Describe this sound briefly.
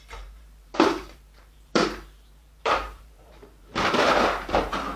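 Coarse drainage granules scooped and poured into a glazed ceramic bonsai pot, clattering against the pot in about seven short pours with brief pauses between.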